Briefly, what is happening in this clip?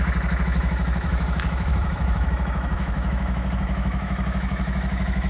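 Honda Monkey 125's air-cooled single-cylinder four-stroke engine idling steadily, with an even, quick low pulse.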